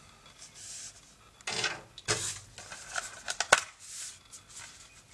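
Cardboard slipcover rubbing and sliding as it is handled and pulled off a metal steelbook case, followed by a quick run of sharp clicks and knocks, the loudest about three and a half seconds in.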